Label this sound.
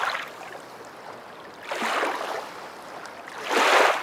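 waves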